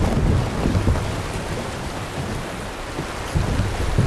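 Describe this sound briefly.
Moving river water around a kayak.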